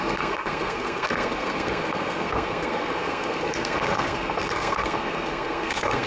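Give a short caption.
Small plastic paint pots handled on a wooden table.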